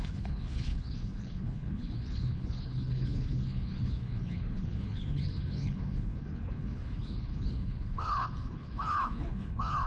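A crow cawing three times in quick succession near the end, each caw a short arched call, over a steady low background rumble.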